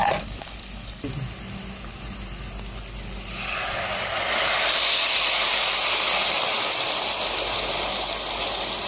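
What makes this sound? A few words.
water pouring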